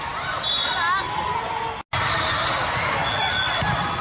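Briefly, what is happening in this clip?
Indoor volleyball game sounds: the ball being hit and bouncing on the court, short high shoe squeaks on the gym floor, and voices of players and spectators.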